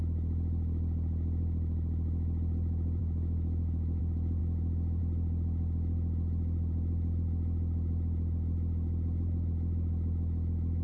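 Cummins 5.9 24-valve inline-six turbodiesel with 150 hp injectors, running steadily at idle just after a cold start at 32° without grid heater or block heater.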